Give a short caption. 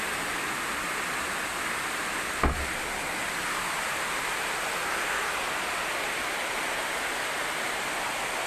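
Heavy rain pouring down in a steady, even hiss.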